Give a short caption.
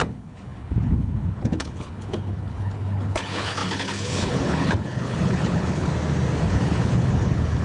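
Ford LTD Crown Victoria sedan's engine running steadily as the car pulls away.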